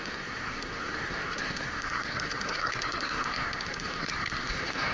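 Steady wash of sea and wind noise, with scattered sharp clicks and ticks that come more often from about two seconds in.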